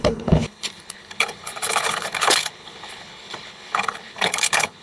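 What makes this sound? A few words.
window regulator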